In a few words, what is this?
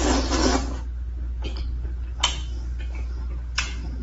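eating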